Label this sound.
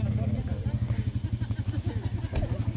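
engine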